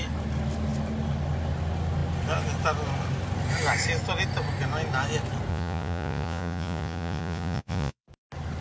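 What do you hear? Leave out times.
Car engine and road noise heard from inside the cabin while driving, a steady low rumble.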